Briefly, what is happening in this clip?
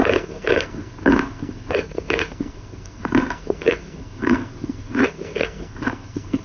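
A person biting and chewing white chalk sticks.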